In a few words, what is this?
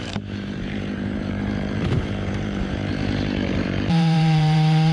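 chainsaw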